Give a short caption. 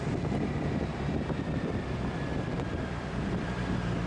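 Motorcycle on the move with wind rushing over the microphone; the engine holds a steady note.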